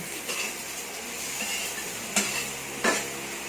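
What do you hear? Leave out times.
Metal utensil stirring sliced hotdogs in an aluminium wok, with irregular scrapes and knocks against the pan.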